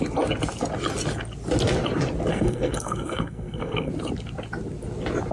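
A person chewing a forkful of Chipotle salad close to the microphone, with wet mouth noises and a few sharp clicks.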